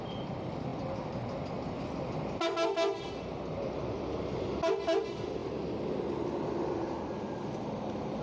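Bus horn blown in two quick sets of short blasts, about two seconds apart, over the steady rumble of a bus engine pulling away.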